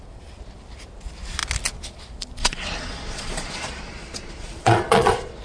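Handling noises at a washing machine as a firecracker grenade is put in: a single sharp click about two and a half seconds in, then a brief clatter of hard knocks with a short ringing note near the end.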